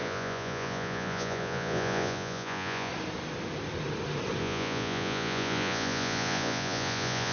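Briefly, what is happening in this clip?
Off-road 4x4 SUV engines running as the vehicles drive through mud and water, with the engine note shifting over a steady rushing noise.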